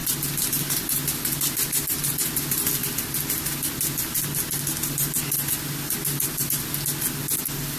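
Light, quick tapping and rattling of a small round stainless-steel mesh sieve being shaken to dust cocoa powder, several ticks a second, stopping shortly before the end.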